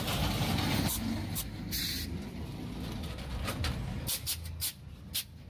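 Pickup trucks driving slowly past, their engines and exhausts running low and steady, with several short sharp clicks and a brief hiss about one and a half seconds in.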